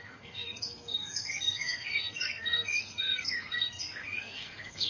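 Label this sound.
songbird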